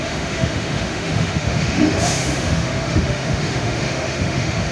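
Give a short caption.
Train running slowly, heard from on board.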